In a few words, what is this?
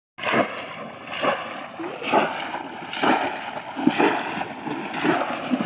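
water splash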